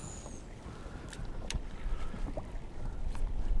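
Wind buffeting the microphone, a low rumble that grows louder over the last two seconds, with a few faint sharp clicks.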